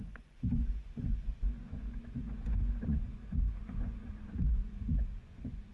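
Small waves slapping against a kayak hull, picked up by a camera mounted on the boat: a run of irregular low thumps, about one or two a second, over a low rumble.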